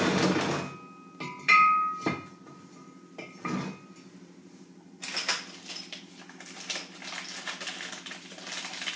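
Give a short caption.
Hand file scraping back and forth on a square steel tube bracket, in three runs of quick strokes. Shorter metallic clinks and knocks from steel parts set down on the workbench come after.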